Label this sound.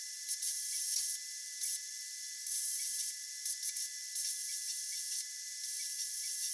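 MIG welder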